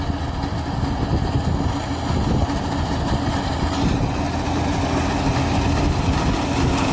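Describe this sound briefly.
Tractor diesel engine running steadily while driving a front-mounted reaper binder through standing wheat, growing louder as it comes closer.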